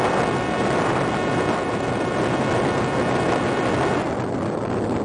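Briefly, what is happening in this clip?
Parrot Disco fixed-wing drone's electric pusher motor and propeller buzzing at high speed under a heavy rush of air.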